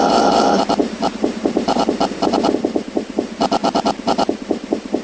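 Small screwdriver working screws out of a plastic toy laptop's circuit board: a run of sharp clicks, some in quick groups, with short squeaky scrapes of the blade in the screw heads.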